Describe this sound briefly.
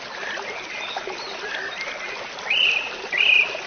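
Wild birds calling in short, repeated chirps, including a burst of four loud notes and later a quick run of notes, over a steady rush of flowing stream water.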